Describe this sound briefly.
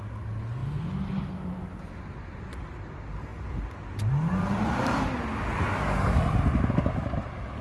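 Several sports-car engines accelerating hard past one after another, each rising in pitch as it revs up through the gears.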